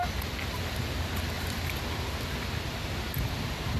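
Low, steady wind rumble on a phone microphone outdoors, with a faint short chirp just at the start and a few faint ticks.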